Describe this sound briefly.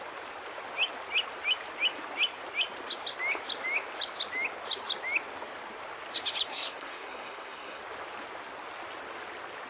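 Surf breaking and washing on a sandy beach as a steady rushing noise.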